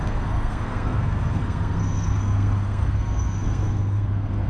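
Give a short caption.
City street traffic.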